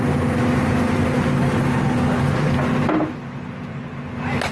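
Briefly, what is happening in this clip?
Digger engine running steadily with a low held tone.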